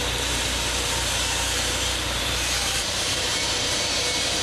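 Steady machinery drone with hiss across the range. About three seconds in, the low hum gives way to a rougher, fluttering rumble.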